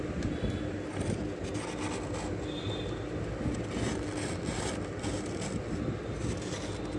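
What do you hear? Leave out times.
Thick freezer frost being scraped and rubbed by hand and with a spoon.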